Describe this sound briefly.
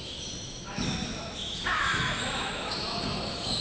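Basketball bouncing repeatedly on a hardwood gym floor during play, echoing in a large hall, with short high-pitched squeaks from players' shoes on the court.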